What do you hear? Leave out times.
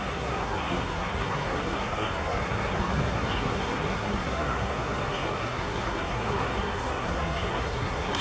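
Steady outdoor background noise.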